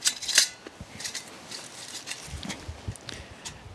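Light clicks and clinks of a stainless steel camp stove and pot being handled, with a few sharp clicks in the first second, then softer handling noise and rustling.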